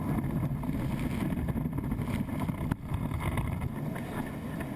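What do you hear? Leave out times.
Steady low rush of water and spray streaming past a wakeboard as it is towed across a lake, picked up by a camera mounted on the board, with some wind on the microphone.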